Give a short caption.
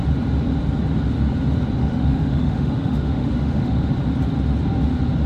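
Steady low rumble and hum with a few faint steady whining tones above it, unchanging throughout.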